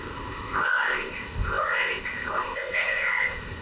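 A cat meowing three times, each meow rising and then falling in pitch.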